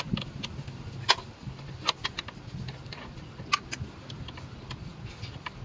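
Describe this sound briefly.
Irregular metallic clinks and knocks of hand tools and bolts in a car engine bay as the alternator is being unbolted, over a low steady hum.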